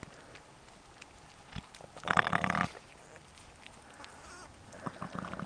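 Sheep bleating twice: a short, loud, wavering bleat about two seconds in and a longer, quieter one about five seconds in.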